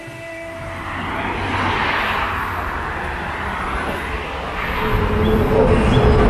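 Vehicle noise, a low rumble that swells and grows markedly louder over the last two seconds.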